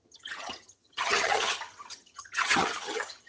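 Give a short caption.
A puma pawing and splashing in shallow water on a tiled shower floor as it hunts small crucian carp.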